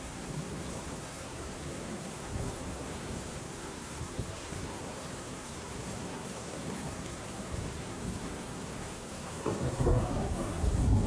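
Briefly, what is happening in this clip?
Thunderstorm: steady heavy rain with rolling thunder.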